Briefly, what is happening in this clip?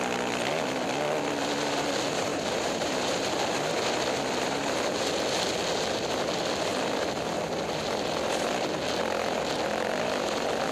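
Off-road racing motorcycle engine revving up and down as the rider shifts and works the throttle at race speed, with wind rushing over the helmet-mounted microphone.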